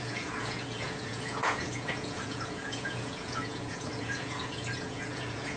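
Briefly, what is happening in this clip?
Saltwater aquarium water trickling and dripping over a low steady hum.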